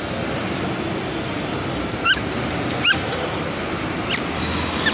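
Puppies giving short, high-pitched yelps and whines that rise in pitch, the two loudest about two and three seconds in, over steady background noise.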